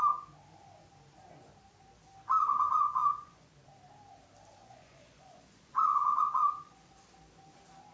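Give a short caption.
Zebra dove (local Javanese perkutut) singing.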